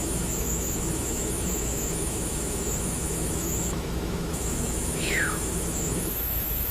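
Steady high-pitched trill or ringing, breaking off briefly about four seconds in, with a short falling squeak about five and a half seconds in.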